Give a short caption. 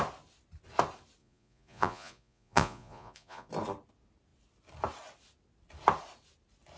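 Kitchen knife dicing firm mango flesh on a cutting board.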